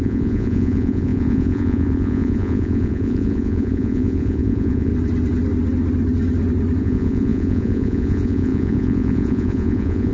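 Engine on the fishing boats running steadily, an unbroken low drone with no change in speed.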